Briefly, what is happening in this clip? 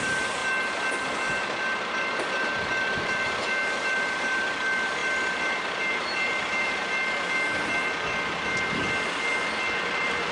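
Amtrak passenger train rolling slowly past, its cars running by with a steady rumble and several steady high ringing tones above it.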